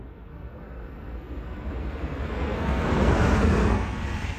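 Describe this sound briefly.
A train passing through at speed.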